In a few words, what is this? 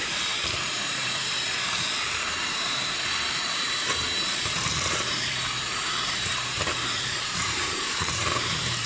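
hand mixer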